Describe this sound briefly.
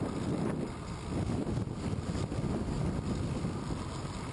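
Wind rumbling over the microphone of a handlebar-mounted GoPro Hero 2 while cycling through city streets, in slow irregular swells, over a steady hum of road and traffic noise.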